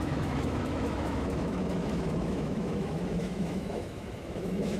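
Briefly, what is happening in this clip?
A diesel locomotive and its passenger coaches pass close by. The engine's rumble builds as it approaches.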